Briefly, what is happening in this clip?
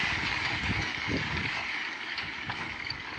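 Tipper truck dumping a load of stone: a loud rushing clatter of rock sliding off the raised bed.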